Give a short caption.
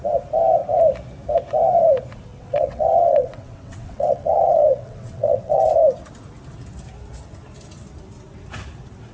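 Dove cooing.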